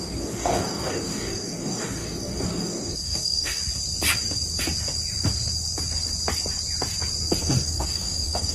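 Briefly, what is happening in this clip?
Steady, high-pitched drone of an insect chorus.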